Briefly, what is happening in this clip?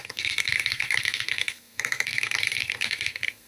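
Fast, continuous typing on a leaf-spring-mounted Alice-layout custom mechanical keyboard with an FR-4 plate, lubed vintage Cherry MX Black switch housings with Boba U4T stems, and GMK doubleshot keycaps. The keystrokes come as a dense stream, broken a few times by short pauses.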